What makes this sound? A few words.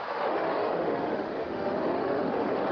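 wind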